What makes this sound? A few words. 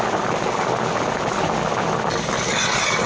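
boiling pot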